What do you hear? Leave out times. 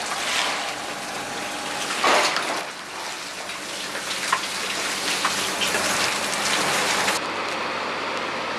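Steam hissing and bubbling from a large boiling tank of mantis shrimp.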